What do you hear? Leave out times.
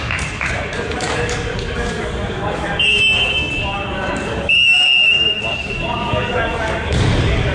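A volleyball being struck by players' hands in rallies, a string of sharp smacks, amid unintelligible voices in a large echoing hall. Several short high whistle blasts sound through it.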